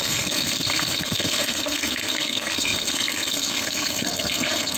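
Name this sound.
frying fish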